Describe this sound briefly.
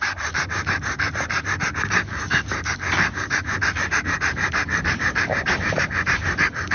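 Newborn French Bulldog puppy suckling at its mother's teat: a fast, even run of wet sucking clicks, with a few louder rustles as the puppies shift against the fleece.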